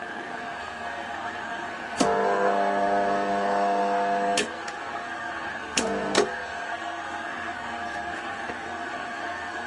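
A steady electrical hum. About one and a half seconds in, a louder buzz switches on with a click, runs for about two and a half seconds and cuts off with a click. About five and a half seconds in, a second buzz of about half a second starts and stops with clicks. This is the kind of mains buzz that an AC relay or solenoid coil makes while it is energised.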